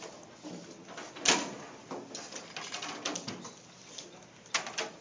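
Students pulling whiteboards and markers out from under classroom desks: irregular clatter and rustling, with a sharp knock about one and a half seconds in and another near the end.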